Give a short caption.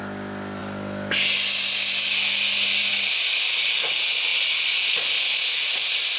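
A 4-bar handheld steam cleaner jets steam onto a soot-stained stone wall with a loud, steady hiss.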